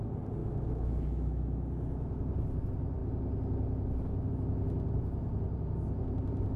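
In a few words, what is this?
bus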